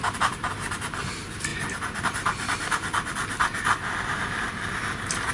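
White pastel pencil scratching on pastel paper in short, repeated strokes, several a second, as white is laid into a drawing.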